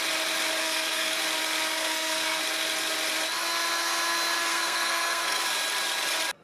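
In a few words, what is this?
cordless drill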